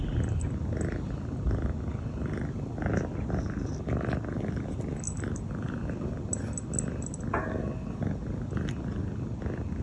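Tabby kitten purring faintly and steadily, with a few brief high tinkles from the small bell on its harness.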